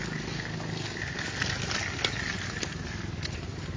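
Small plastic stroller wheels rolling and rattling over asphalt, with scattered clicks, over a steady low hum.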